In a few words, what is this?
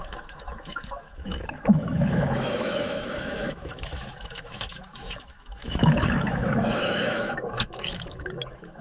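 water bubbles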